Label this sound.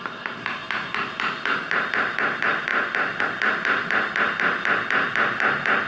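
dental mallet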